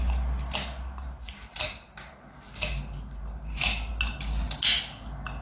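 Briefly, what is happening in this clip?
Carving knife slicing shavings off a small wood branch.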